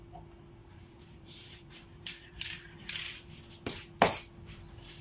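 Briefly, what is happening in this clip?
Aerosol spray paint can hissing in several short bursts.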